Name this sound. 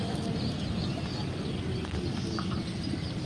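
ambience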